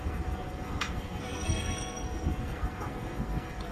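Steady low rumbling background noise with a faint constant hum underneath, and a single sharp click about a second in.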